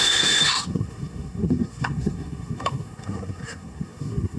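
DeWalt cordless drill running steadily as it drives a screw out of a battery pack's plastic casing, cutting off suddenly about half a second in. After that come scattered light clicks and knocks as the plastic casing is handled.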